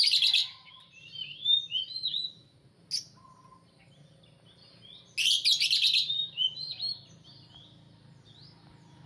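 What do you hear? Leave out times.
Lovebirds giving their long chattering 'ngekek' call.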